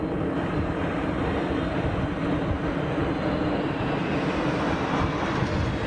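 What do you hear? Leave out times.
Boeing 747 cargo jet's four turbofan engines running as it lands and touches down: a steady deep rumble with a high whine slowly falling in pitch.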